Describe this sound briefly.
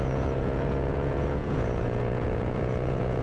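Honda X-Blade's single-cylinder engine through an aftermarket exhaust, pulling hard under acceleration.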